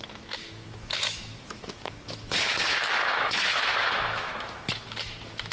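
Suppressed 9mm pistol, a Lone Wolf Glock-pattern build, firing two shots about a second apart, each followed by a long rushing echo that dies away. A few sharp lighter clicks come before and after the shots.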